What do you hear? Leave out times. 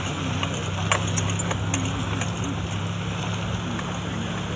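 A vehicle driving slowly over a rough dirt road: a steady low engine hum under a constant crunch and rumble of tyres on dirt and gravel, with a few sharp clicks and rattles from the bumpy ride.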